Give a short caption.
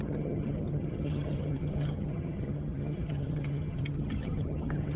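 Wind buffeting the microphone over open sea around a kayak, with a steady low rumble and a few light clicks scattered through it.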